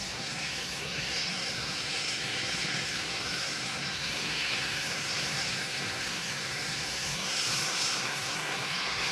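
Nearby business-jet engines running: a steady, loud rushing noise with a high whine held on one pitch.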